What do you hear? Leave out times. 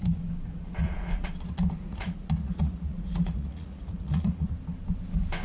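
Scattered, irregular light clicks and taps of small bolts and a GPS mount being fitted by hand to a carbon-fibre quadcopter frame, with a couple of brief soft rustles.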